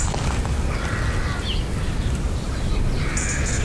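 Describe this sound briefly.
Garden ambience.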